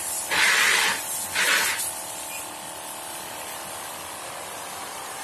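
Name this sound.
water spray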